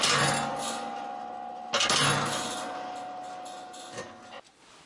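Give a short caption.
Hammer blows on a hand-held chisel stamp set on a hot steel bar over the anvil, cutting a decorative star pattern.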